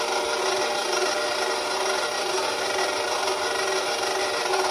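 KitchenAid Professional HD stand mixer running steadily, its motor and gears humming and whining as the dough hook turns through flour and liquid for pizza dough.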